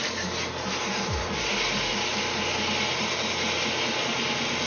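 A drill press spins a turned wooden chair spindle while sandpaper is held against it. There is a steady hiss of sanding from about one and a half seconds in until shortly before the end, as the old clear finish is sanded off the turned grooves.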